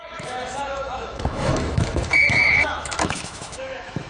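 Edited football sound montage: several sharp thuds of a football being kicked and bounced, a short steady whistle blast a little past halfway, and voices underneath.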